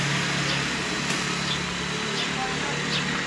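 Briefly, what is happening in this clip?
Indistinct voices of people in the street over a steady hum of outdoor and traffic noise.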